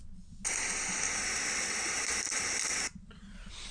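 Trail camera recording played back through computer speakers: a loud, hissy crunching of something large moving through snow, starting about half a second in and cutting off about three seconds in. Near the end come a few sharp cracks, taken for a tree branch breaking or something creaking.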